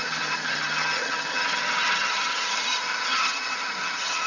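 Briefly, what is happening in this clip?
Band saw running and cutting through wooden boards, its blade whining steadily while in the wood.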